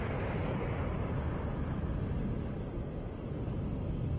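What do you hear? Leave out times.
Wind rushing over the microphone of a camera on a moving bicycle. Cars pass on the highway.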